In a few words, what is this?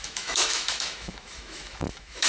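clicks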